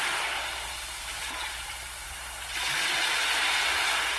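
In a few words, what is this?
ocean waves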